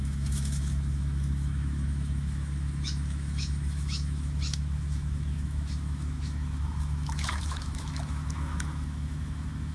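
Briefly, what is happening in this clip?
A small engine running steadily with a constant low hum.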